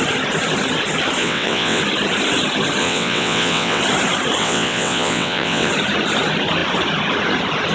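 Petit Accutrac 360-i touchless in-bay car wash running: a steady rush of water and foam falling onto a car, over a low machine hum.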